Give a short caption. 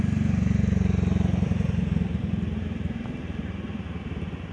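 Drag-racing motorcycle engine running in the pits, its note rising and falling.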